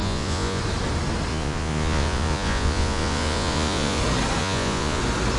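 City street traffic noise heard from a moving bicycle: a steady wash of vehicle sound with a low rumble that gets stronger about one and a half seconds in.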